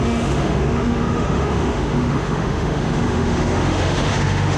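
A motor vehicle engine running steadily amid street traffic noise, growing slightly louder near the end.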